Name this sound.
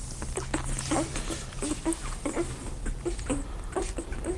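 puppies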